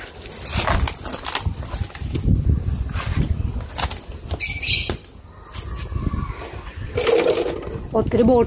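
Loose potting soil scooped and scraped by hand and with a plastic scoop on a hard floor: a run of irregular rustles and scrapes. A voice comes in near the end.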